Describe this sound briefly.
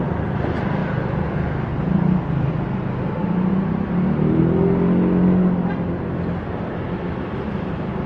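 Cessna 172M Skyhawk flying overhead: the steady drone of its single piston engine and propeller.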